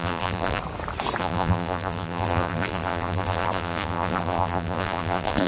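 Thick, hot haleem bubbling and popping in a large metal pan while a ladle and a hand scrape and tap the mixture against metal bowls, with a short louder scrape about five and a half seconds in.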